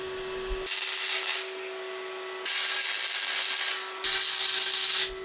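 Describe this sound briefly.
MIG welder tack-welding a steel bar handle onto a steel door frame.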